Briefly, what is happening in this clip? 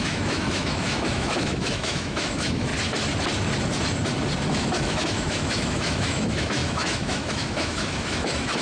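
Meter-gauge passenger train running, heard from an open coach window: a steady rumble with wheels clattering over rail joints.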